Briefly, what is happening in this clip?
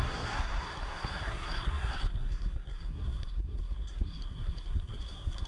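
Wind buffeting the microphone in uneven gusts.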